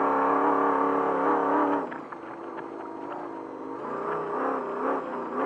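Trophy truck race engine running at steady high revs, then easing off about one and a half seconds in, dropping in pitch and loudness, with the revs rising and falling after that as the truck runs over the dirt track.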